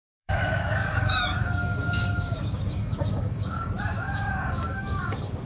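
A rooster crowing once in one long call about half a second in, then a few shorter calls, over a steady low hum.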